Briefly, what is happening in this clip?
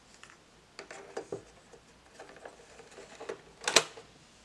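Plastic clicks and clatter of a cassette being swapped in a 1970s Viking shoebox cassette recorder: the tape handled in the lid, the lid snapping shut and the piano-key buttons pressed. Single sharp clicks.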